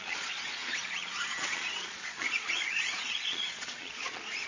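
Radio-controlled 4x4 short-course trucks racing on a dirt track: their motors whine up and down in pitch as they accelerate and brake, over a haze of tyre and dirt noise.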